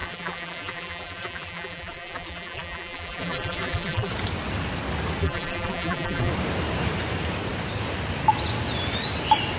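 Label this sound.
rain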